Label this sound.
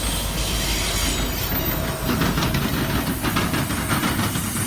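freight train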